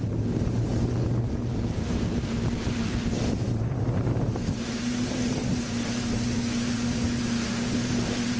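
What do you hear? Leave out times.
Small FPV drone's electric motors and propellers running with a steady hum, heard through its onboard camera with wind buffeting the microphone.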